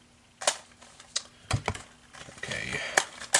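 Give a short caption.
Hands opening the packaging of a 1:64-scale diecast car: scattered sharp clicks and rustles.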